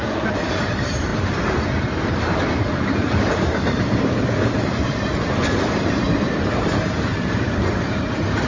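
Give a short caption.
Double-stack intermodal freight cars rolling steadily past: a continuous noise of steel wheels on rail.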